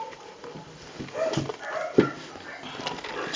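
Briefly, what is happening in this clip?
A dog whimpering briefly while its hindquarters are being bandaged, with quiet handling noise and a sharp knock a little after the whimper.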